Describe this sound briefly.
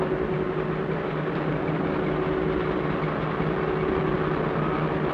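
Motor cruiser's inboard engine running steadily.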